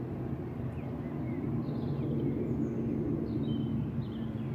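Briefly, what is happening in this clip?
Wild songbirds calling over the low, steady drone of a distant engine.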